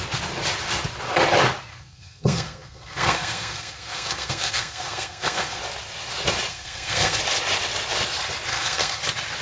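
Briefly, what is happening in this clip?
Rustling and rubbing of a cloth rag being handled.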